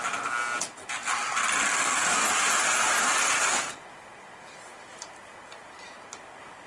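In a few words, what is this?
toy train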